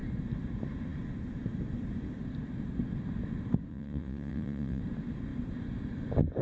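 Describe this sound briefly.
Muffled rumble and rush of tide pool water heard through an underwater camera, with scattered clicks and knocks.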